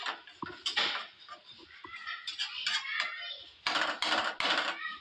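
A spoon scraping and knocking against a metal karahi as chicken tikka in thick masala is stirred. The scrapes come in repeated strokes, the heaviest run about three and a half seconds in.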